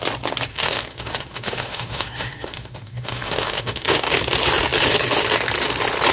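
Kraft paper envelope crinkling and rustling as it is handled and opened to get at a mini skein of yarn, growing louder about four seconds in.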